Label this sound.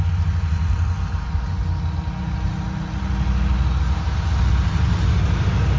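car engine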